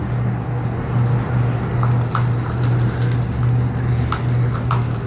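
Battery-powered robotic swimming fish toys running in a plastic bowl of water: a steady low motor hum with light, irregular ticking as their tails flap.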